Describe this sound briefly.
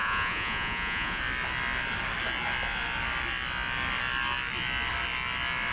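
Electric hair clippers buzzing steadily as they are run over a nearly shaved scalp.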